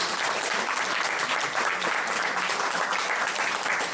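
Audience of children applauding: dense, steady clapping from many hands, loud.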